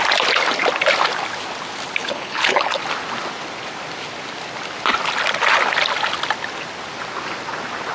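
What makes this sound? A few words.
water splashing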